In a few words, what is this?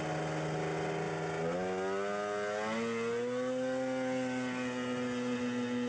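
snowmobile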